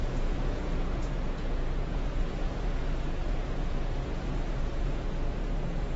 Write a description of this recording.
inside church porch ... outside .. on the outskirts of storm erik ... open lavaliers on T bar on tripod ... background noise ... the mating call of the reversing tractor ...